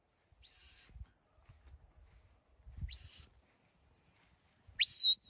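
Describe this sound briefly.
Sheepdog handler's whistle commands.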